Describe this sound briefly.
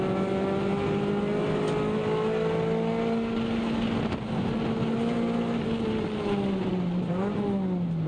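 Toyota Celica GT's four-cylinder engine working hard through an autocross run, heard from inside the cabin. Its pitch rises and falls with the throttle.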